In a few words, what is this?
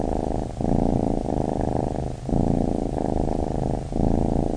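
cat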